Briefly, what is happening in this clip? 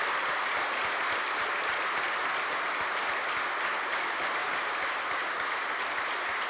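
A large crowd giving a standing ovation.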